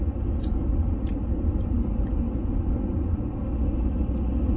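Steady low rumble of a Honda Element driving along a town road, engine and road noise heard from inside the cabin.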